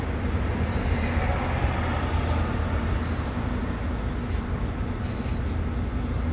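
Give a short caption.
Crickets trilling in a continuous high-pitched chorus that never breaks, over a steady low hum.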